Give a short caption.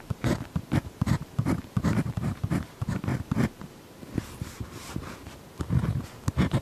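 Ballpoint pen writing on paper, close-miked: quick scratchy strokes in bursts, with brief pauses between them.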